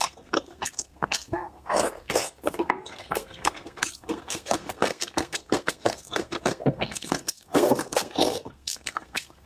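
Chewing and biting of soft boiled vegetable-filled dumplings: a run of irregular wet smacks and mouth clicks, picked up close by a clip-on microphone.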